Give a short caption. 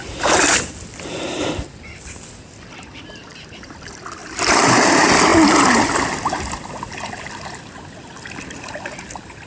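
Water splashing as a swimmer wades in and plunges into a river.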